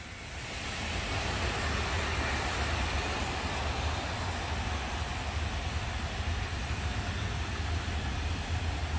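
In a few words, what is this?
freight train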